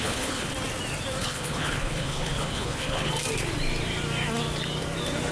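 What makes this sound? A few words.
insect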